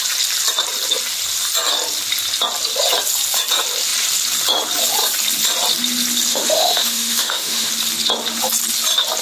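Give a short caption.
Pieces of pekasam (fermented fish) frying in hot oil with shallots, garlic and chilli in a steel wok, sizzling steadily, cooking until crisp. A metal spatula scrapes and clinks against the wok again and again as it is stirred.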